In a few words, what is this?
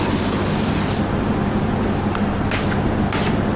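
chalkboard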